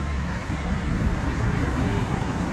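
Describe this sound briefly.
Steady traffic on a rain-wet multi-lane road: car engines and tyres running on the wet pavement.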